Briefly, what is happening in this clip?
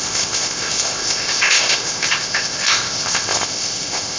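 Outdoor background with a faint steady low hum and a few short sharp taps or clicks.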